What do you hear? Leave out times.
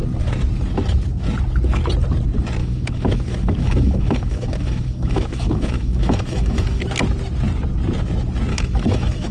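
Hobie Outback kayak under way on the water: a steady low rumble with frequent irregular clicks and taps.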